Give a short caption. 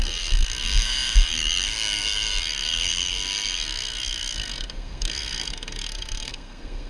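Penn Senator 12/0 big-game reel with line being pulled off it against the drag.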